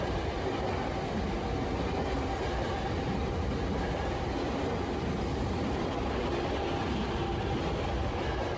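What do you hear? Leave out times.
A Tokyo Metro Hanzomon Line train pulls out of an underground station, its wheels and motors running along the platform.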